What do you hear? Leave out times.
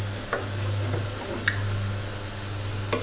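A black kitchen ladle stirring a thick chili and tempoyak paste in a stainless steel saucepan, with occasional knocks and scrapes against the pot.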